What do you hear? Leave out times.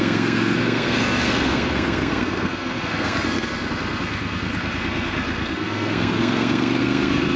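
Triumph Scrambler 1200 XC's 1200 cc parallel-twin engine running as the motorcycle rides along.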